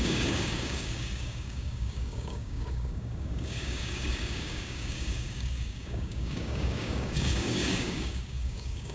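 Sea surf washing up the beach, swelling and fading every few seconds, over a steady low rumble of wind on the microphone.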